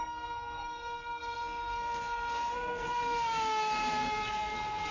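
An Indian Railways electric locomotive horn sounds one long, loud blast over the train's running noise. About three to four seconds in, its pitch drops slightly and holds lower, as the locomotive passes.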